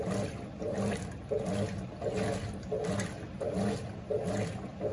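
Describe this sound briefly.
GE Imagination 10 kg top-load washing machine agitating in the rinse.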